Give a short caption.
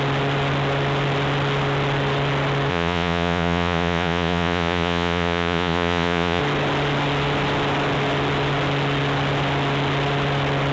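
Swift 40 model plane's .46 nitro glow engine running at a steady high throttle in flight, loud and close through the onboard wing camera's microphone, its pitch holding almost constant.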